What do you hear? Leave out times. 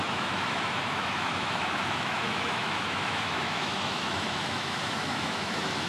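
Steady, even rushing background noise with no clear single event.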